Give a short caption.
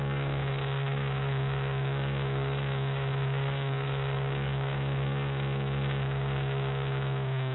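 Glow engine of an RC Bellanca Decathlon model plane running at a steady high pitch in flight.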